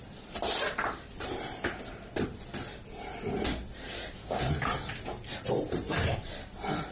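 A person doing burpees: heavy breathing mixed with irregular thuds of hands and feet landing on a rubber floor mat, the loudest thud about five and a half seconds in.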